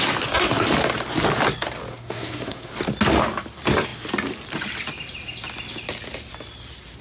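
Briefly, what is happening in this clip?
A new furnace blower motor being unpacked from its cardboard box: irregular rustling, scraping and crinkling of cardboard and packing, with scattered knocks from handling.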